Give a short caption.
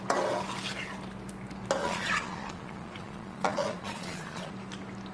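Spatula stirring chicken and yogurt in a cooking pot, with irregular scrapes and clinks against the pot. A steady low hum runs underneath.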